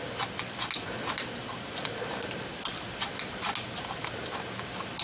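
The EV control wheel on a Polaroid Model 800 shutter being turned through its exposure stops: a run of small, irregular mechanical clicks, a few a second.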